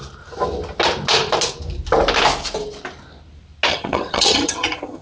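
Several clusters of short scuffs and thumps, bunched around a second in, two seconds in and about four seconds in, then dying away near the end.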